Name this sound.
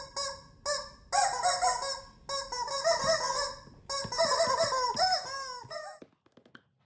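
rubber chicken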